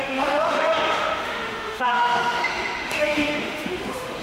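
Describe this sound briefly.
Players' shouts echoing around an indoor sports hall, with sharp knocks from a futsal ball being kicked and bouncing on the court.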